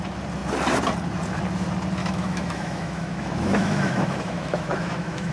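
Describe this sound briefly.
Jeep Wrangler engine running steadily at low revs while crawling a rocky trail.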